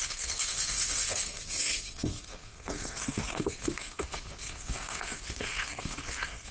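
Salt shaker shaken quickly over raw chicken, the salt rattling in rapid strokes for about two seconds. Then a gloved hand rubs the chicken pieces in a plastic tub, with plastic-glove crinkling and soft wet squelches.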